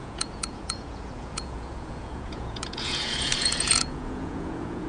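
A spinning reel ratcheting in one dense burst of about a second, three seconds in, with a few separate clicks before it, as a hooked carp pulls against the bent rod.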